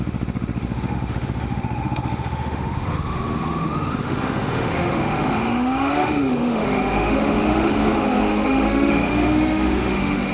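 Kawasaki Ninja motorcycle engine running while riding, its pitch rising gradually over a few seconds as the bike accelerates, over a steady rush of noise. The engine sound cuts off suddenly near the end.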